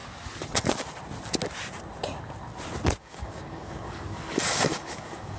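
Scattered knocks and rustling from a handheld phone camera being moved and bumped close to the microphone. The loudest, sharpest knock comes about two and a half seconds in.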